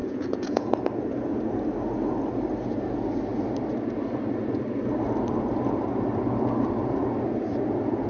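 Steady road, tyre and engine noise heard inside the cabin of a 2008 Ford Fiesta with the 1.6 Rocam four-cylinder, driving downhill on a mountain road. A few light clicks come about half a second in.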